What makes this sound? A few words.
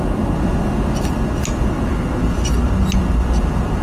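caliper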